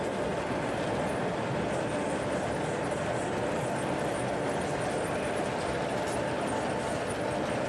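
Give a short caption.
DCC sound-fitted O gauge model of a Class 25 diesel locomotive running, its engine sound playing steadily from the onboard speaker as the model train of wagons rolls past on the track.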